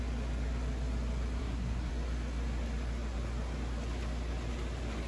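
Steady low hum and even whir of a Willis CNC flat bed lathe standing under power, with a constant hiss over it.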